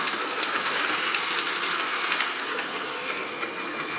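Rapid-traverse motor of a 1K62 lathe, run through a small variable-frequency drive, driving the carriage along the bed with a steady whir of the feed shaft and apron gears. Near the end the motor's whine begins to drop in pitch as it is slowed.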